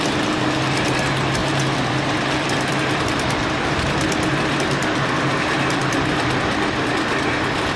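G-scale garden railway train running on its track: a steady whir of its electric motor and gearing, with fine clicking of the wheels on the rails.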